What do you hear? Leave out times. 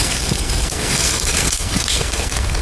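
Dry leaves, birch bark and twigs rustling and crackling as they are handled on the forest floor, with scattered sharp clicks.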